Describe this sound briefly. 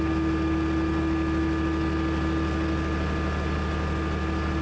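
Rear-load garbage truck on a WhiteGMC WXLL chassis working.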